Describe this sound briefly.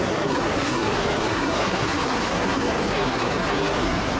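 Small mountain stream rushing steadily, running high and fast after overnight snow.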